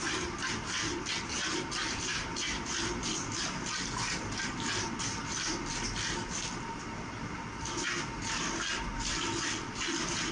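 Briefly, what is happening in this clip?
Cow being milked by hand.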